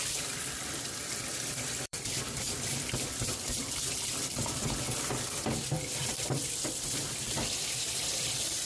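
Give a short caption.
Tap water running into a stainless steel sink while a live lobster's shell is scrubbed with a bristle dish brush, the scrubbing coming in several spells of quick strokes.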